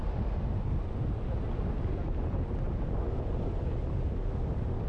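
Steady low rumble of a Suzuki Grand Vitara on the move off-road, engine and rough-ground noise blended with wind, with no distinct events.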